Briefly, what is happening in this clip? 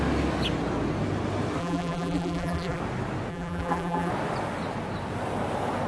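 Urban street ambience: a steady wash of traffic noise.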